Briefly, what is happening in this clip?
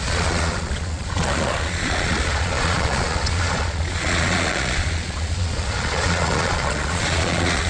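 Small sea waves breaking and washing up over sand at the shoreline, in slow surges, with wind on the microphone as a steady low rumble.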